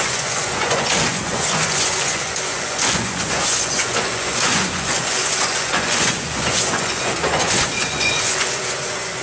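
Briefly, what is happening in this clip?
Excavator breaking up and shifting the wreckage of a wood-framed garage.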